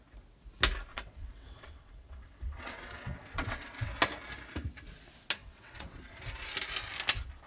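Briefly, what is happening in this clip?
Irregular sharp clicks and taps of small hard toys being set down and moved on a hard surface, with soft rustling handling sounds in between.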